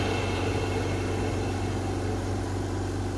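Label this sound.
air hiss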